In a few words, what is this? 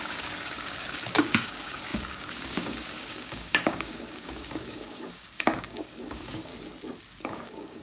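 frying food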